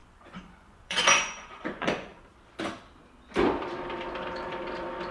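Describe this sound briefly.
Scattered metal clinks and clanks from steel tooling as a part is set in a lathe chuck and the chuck is tightened with a chuck key.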